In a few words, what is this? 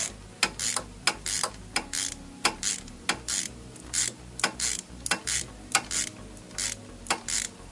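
ratchet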